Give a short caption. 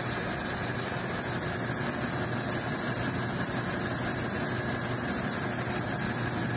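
Small homemade model steam engine with a brass cylinder and steel flywheel running fast and steadily, its exhaust hissing in a rapid, even puffing rhythm.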